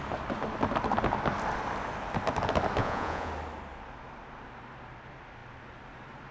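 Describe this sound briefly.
A vehicle passing by.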